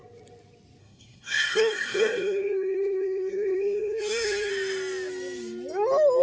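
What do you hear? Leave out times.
A dog howling along with shrill squeals blown on a blade of grass between cupped hands. Short yelps and squeals come first.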